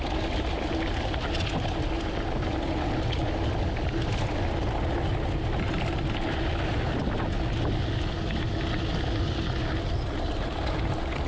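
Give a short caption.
Wind buffeting the microphone of a handlebar-mounted GoPro as a mountain bike rolls down a dirt track, with tyre noise on the dirt and scattered small clicks and rattles from the bike over the bumps.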